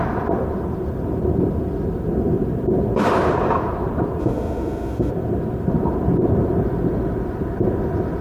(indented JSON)
{
  "title": "Rijeka, Croatia, Happy New Recordings - Happy New Recordings 2017",
  "date": "2016-12-31 23:50:00",
  "description": "Happy new year, and have everything you wish !!!",
  "latitude": "45.33",
  "longitude": "14.42",
  "altitude": "7",
  "timezone": "GMT+1"
}